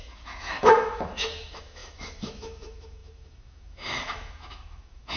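Flute played with breathy extended technique: sharp gusts of air noise, the loudest about a second in, with a faint held note sounding through the air after it and again near the end.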